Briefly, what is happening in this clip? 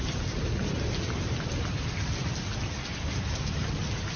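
Steady heavy rain with thunder. A rumble dies away.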